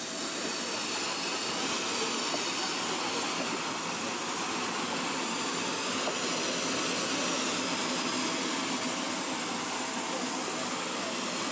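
Steady jet engine and air noise of a Boeing 777-300ER with its two GE90-115B turbofans, heard from inside the aircraft; a slight rise in level about half a second in.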